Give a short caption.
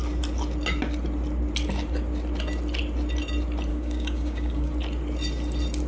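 Close-miked eating sounds: a metal fork clinking and scraping against a ceramic bowl of noodles, with chewing, heard as scattered sharp clicks over a steady low hum.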